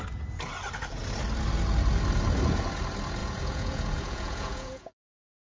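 An engine starting and running steadily, with a click as it begins, then cutting off suddenly about five seconds in.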